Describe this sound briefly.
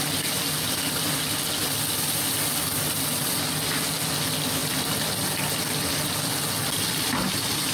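Pieces of hairtail fish frying in hot oil with ginger slices: a steady sizzle, with a few sharp pops of spattering oil.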